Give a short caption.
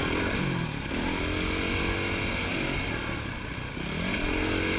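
Dirt bike engine heard from on board, revving up and dropping off again and again as the rider accelerates and backs off around the motocross track.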